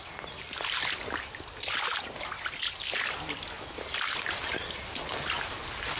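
Footsteps of rubber boots on wet gravel and dirt, about one step a second.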